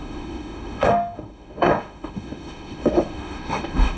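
Hard soapmaking utensils knocking on the countertop or mold: two sharp knocks just under a second apart, the first and loudest with a brief ring, then two fainter knocks.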